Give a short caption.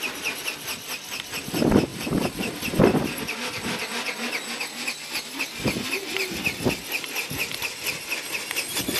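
Flapping-wing RC ornithopter's brushless outrunner motor and wing drive buzzing, its pitch slowly rising and falling as the throttle changes.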